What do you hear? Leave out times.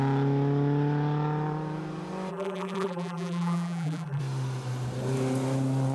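BMW 2002's four-cylinder engine at high revs under hard acceleration, climbing in pitch through each gear and dropping sharply at each gear change. Several times the car goes past and the pitch sweeps down.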